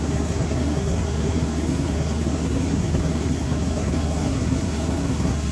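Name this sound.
motorcycle engine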